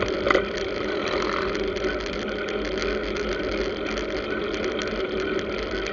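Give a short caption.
Steady engine drone of road traffic, motorcycles and cars, heard while riding in among them.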